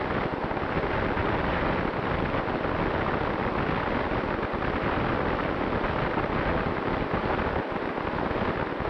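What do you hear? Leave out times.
Airflow rushing over the onboard camera's microphone of a Skua FPV flying wing in flight, mixed with its propeller's hum.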